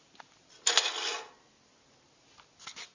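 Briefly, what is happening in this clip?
Light metal clicks and knocks from a miter gauge being handled in its bracket on a bandsaw stand.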